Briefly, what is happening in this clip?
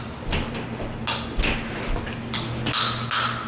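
Eating sounds of crab legs being broken and picked by hand: about ten irregular sharp cracks and snaps of shell.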